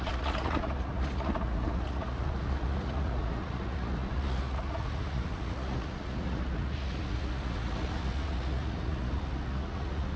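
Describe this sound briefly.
Wind rushing over the microphone while riding along a gravel track, with tyres rolling on the gravel and scattered small ticks and crunches.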